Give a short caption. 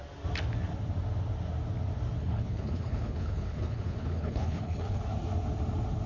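Heavy forging-shop machinery running with a steady low rumble.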